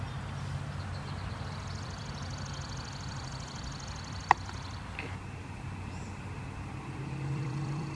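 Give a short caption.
Steady low mechanical hum over outdoor background noise.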